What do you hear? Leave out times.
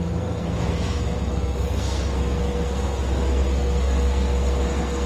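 A diesel locomotive's engine running with a strong steady drone.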